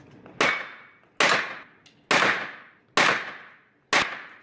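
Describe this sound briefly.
Handgun shots fired rapidly on an indoor range, each trailing off in the hall's echo.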